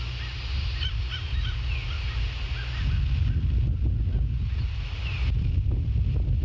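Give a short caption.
Wind rumbling on an outdoor microphone, with faint high chirps from birds in the distance.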